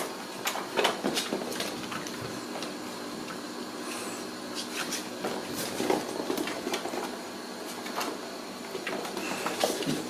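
Ragdoll kittens scampering and playing: irregular light clicks, taps and knocks of paws and claws on tile floor, cardboard scratchers and plastic toys, over a faint steady hum.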